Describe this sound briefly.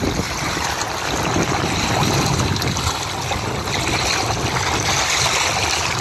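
Wind buffeting the microphone in gusts, over the steady wash of choppy river water against a rocky shore.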